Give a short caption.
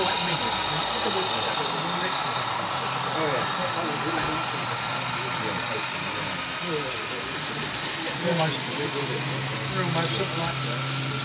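Indistinct voices of people talking in a room.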